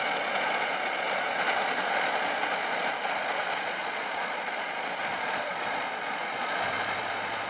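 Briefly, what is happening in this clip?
Homemade experimental jet engine running loud and steady with a high whine.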